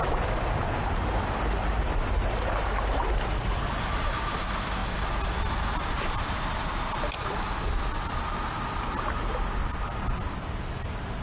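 Insects singing in a steady high-pitched drone over a low rumble, with one sharp click about seven seconds in.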